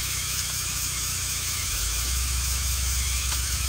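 Steady hiss with a low rumble that grows louder about two seconds in, and a couple of faint clicks.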